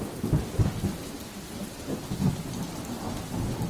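A thunderstorm: steady rain with uneven low rumbles of thunder.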